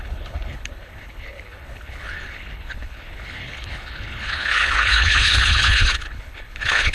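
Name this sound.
skiing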